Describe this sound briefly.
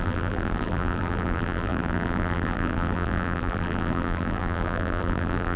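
Steady traffic noise from a multi-lane city road.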